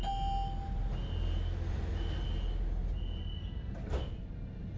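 Door-closing warning beeper on an Alstom Citadis low-floor tram: a high beep repeats about once a second, with a short lower tone near the start. The beeping stops and a single thud follows about four seconds in, as the doors shut. A steady low hum from the tram runs underneath.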